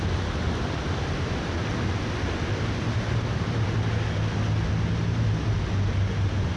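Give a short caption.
Steady rushing of a mountain trout creek's water, with a low uneven rumble of wind buffeting the microphone.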